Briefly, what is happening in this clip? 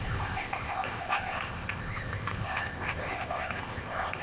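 Voices of children and adults chattering and calling across an open sports ground.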